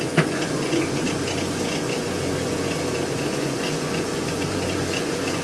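Hot-water heating boiler running just after being fired, with a steady rushing noise, a constant low hum and a faint steady tone. A single light click comes about half a second in.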